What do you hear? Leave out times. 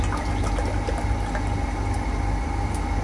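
Water poured from a bottle into a drinking glass, with a patter of small clicks and splashes, over a steady low hum. Three sharp knocks on the table stand out.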